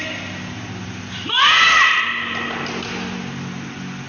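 A loud shouted exclamation, rising sharply in pitch and held about half a second, about one and a half seconds in, over low sustained keyboard notes.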